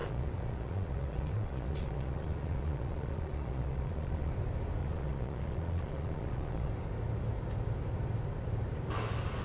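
Steady low machinery rumble. A hiss across the highs comes in near the end.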